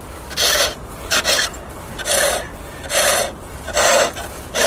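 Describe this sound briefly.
Skew chisel cutting a V-groove into a green-wood dibber spinning on a treadle pole lathe.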